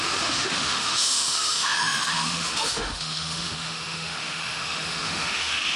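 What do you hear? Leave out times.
Motorcycle riding at freeway speed: a dense rush of wind and road noise on the bike-mounted microphone.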